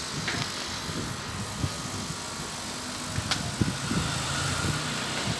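Steady mechanical running noise, low and continuous, with a few short sharp clicks.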